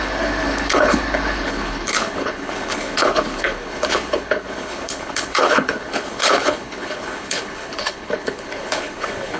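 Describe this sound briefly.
Small knife cutting and prying dried honeysuckle vine out of the spiral groove it has grown into in a wooden walking stick.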